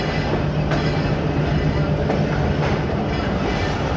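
Pakistan Express passenger train rolling into a station: a steady rumble of the carriage on the track, with a low hum through the first three seconds and a few sharp clacks from the wheels.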